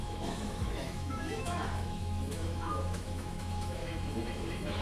Tallinn Kopli station bar
coffee break in bar at kopli station.
Tallinn, Estonia